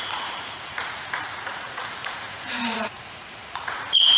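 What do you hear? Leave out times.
Table tennis rallies: the celluloid ball is struck by rubber-faced rackets and bounces on the table in quick runs of sharp clicks, with a few harder hits that ring in the hall.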